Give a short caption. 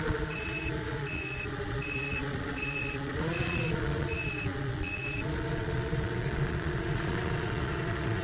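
Motors and propellers of a 210-size FPV racing quadcopter, heard through its onboard camera's microphone, whining steadily with the pitch rising and falling as the throttle changes.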